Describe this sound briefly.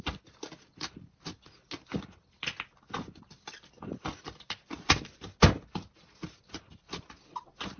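Thick slime being pressed and kneaded by hand, giving irregular sharp clicks and pops as trapped air escapes.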